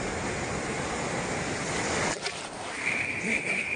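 Sea surf washing in around the microphone: a dense, even rush that cuts off sharply a little past two seconds in. Near the end a steady, slightly wavering high whine sets in.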